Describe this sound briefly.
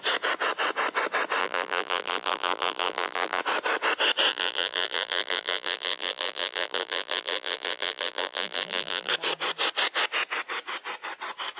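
Small handheld radio used as a spirit box, sweeping rapidly through the band.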